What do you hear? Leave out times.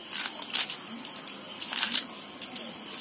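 Kitchen knife cutting into a hand-held piece of pineapple to dig out the eyes: short, irregular cutting strokes, several in a row.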